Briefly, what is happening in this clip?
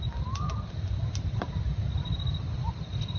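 Red junglefowl (wild chickens) clucking faintly.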